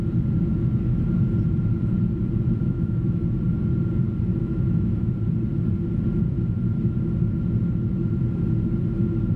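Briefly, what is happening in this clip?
Cabin noise inside a Boeing 777-200ER airliner in its climb: the steady, loud rumble of the jet engines and rushing air, with a thin steady high tone running above it.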